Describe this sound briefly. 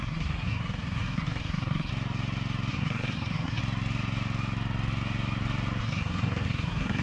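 STIHL MH 700 petrol rotary tiller running steadily under load as its tines churn the soil.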